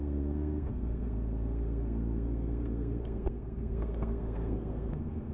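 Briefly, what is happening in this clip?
Kawasaki Ninja sport motorcycle's engine running at low speed on a dirt track, its note rising and falling with the throttle.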